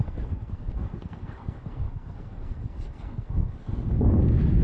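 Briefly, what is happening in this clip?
A horse's hoofbeats as it canters over grass.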